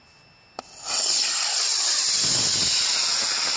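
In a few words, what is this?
rocket motor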